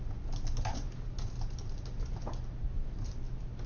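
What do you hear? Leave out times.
Typing on a computer keyboard: irregular key clicks.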